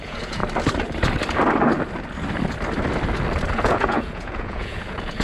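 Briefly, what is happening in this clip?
Downhill mountain bike run heard from an on-board camera: wind buffeting the microphone, tyres on loose, dusty dirt, and the bike (a Scott Gambler downhill bike) rattling and clicking over the bumps.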